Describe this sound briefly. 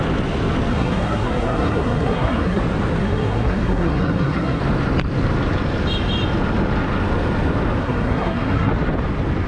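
Steady rush of wind over the microphone and a motorcycle engine running while riding along a city road, with other traffic around.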